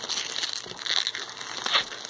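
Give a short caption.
Plastic shrink wrap crinkling and crackling as fingers pick at it and peel it off a metal steelbook case, with scattered sharp clicks.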